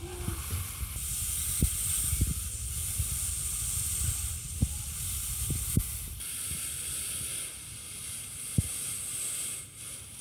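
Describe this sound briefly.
Steady hiss and low rumble of background noise, with a handful of short sharp clicks.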